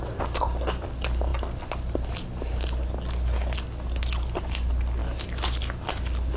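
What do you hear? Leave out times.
Close-miked eating: a person chewing mouthfuls of chicken and fried rice eaten by hand, a dense run of short wet mouth clicks and smacks, over a steady low hum.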